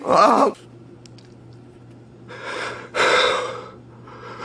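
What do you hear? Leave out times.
A man groaning briefly.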